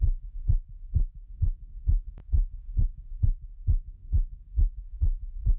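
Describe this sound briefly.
A human heart beating in a steady, even rhythm of low thumps, recorded close to the chest. It is the heart recovering after exercise.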